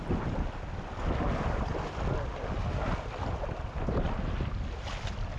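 Wind buffeting the microphone over the rush of river water.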